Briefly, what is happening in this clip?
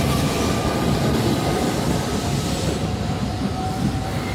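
JR East EV-E301 series battery-electric train pulling out of the station: its traction motors whine, rising slightly in pitch as it gathers speed over the rumble of the wheels on the rails, and the sound fades steadily as the train draws away.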